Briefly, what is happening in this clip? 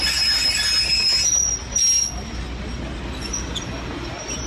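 Train wheels squealing against the rails as a string of riveted steel passenger coaches rolls past.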